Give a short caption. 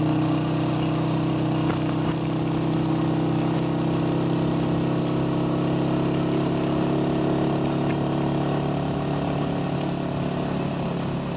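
Motorcycle engine running steadily under way.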